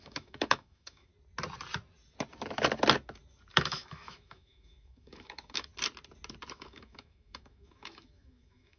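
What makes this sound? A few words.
makeup cases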